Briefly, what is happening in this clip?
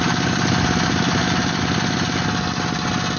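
Stationary single-cylinder diesel engines running steadily, belt-driving the alternators of homemade generator rigs.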